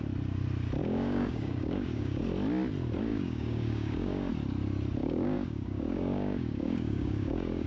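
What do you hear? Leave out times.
Dirt bike engine being ridden on single track, its pitch climbing and dropping again and again as the throttle is opened and closed.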